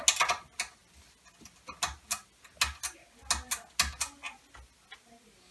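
Small hard parts clicking and rattling as a hand picks through switches and components in a plastic parts organizer: a dozen or so sharp, irregular clicks.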